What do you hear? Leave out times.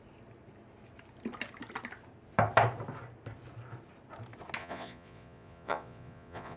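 Handling of a metal tin of metal polish: scattered metallic clicks and clinks.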